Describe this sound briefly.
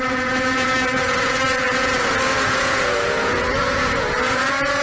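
Brushless motors and propellers of a 250-size FPV racing quadcopter in flight, heard from the craft's own camera.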